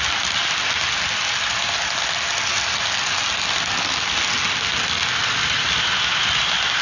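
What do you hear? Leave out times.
HO scale model train cars rolling past on metal track, a steady rattling wheel-on-rail noise.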